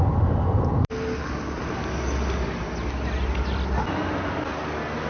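Steady rumble of car and road noise, cutting out briefly about half a second in, then going on evenly.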